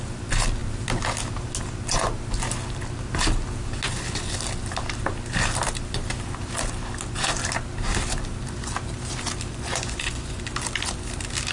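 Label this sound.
slime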